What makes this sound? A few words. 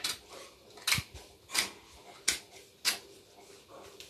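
scissors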